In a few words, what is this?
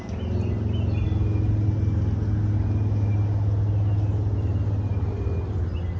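traffic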